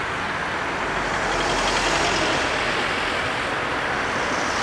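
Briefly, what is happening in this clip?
Road traffic.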